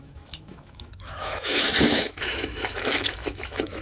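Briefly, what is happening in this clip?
Close-miked noodle slurping and chewing.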